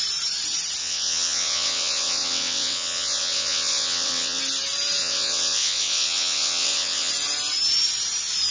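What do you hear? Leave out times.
Angle grinder with a disc grinding and polishing a stainless steel weld, its high motor whine wavering in pitch as the disc bears on the metal.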